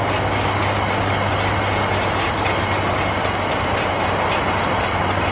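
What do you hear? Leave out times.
Cement tank wagons of a freight train rolling steadily past, a continuous low rumble that slowly eases.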